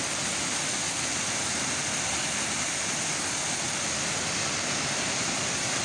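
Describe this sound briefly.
Waterfall pouring over a rock ledge into a pool below: a steady, even rush of falling water.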